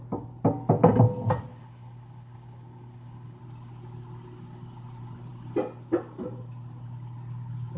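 A steady low electrical hum from a running kitchen appliance. Over it come a quick run of clicks and knocks in the first second and a half, and two or three more knocks about six seconds in.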